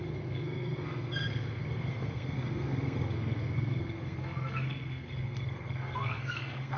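Night ambience: crickets trilling steadily over a continuous low hum. A few short rising squeaks come about four and a half and six and a half seconds in.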